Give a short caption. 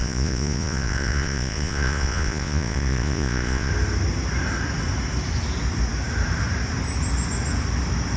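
Steady high-pitched chorus of crickets.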